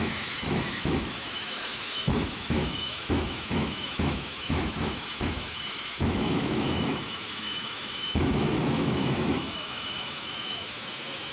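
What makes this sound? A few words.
jet engine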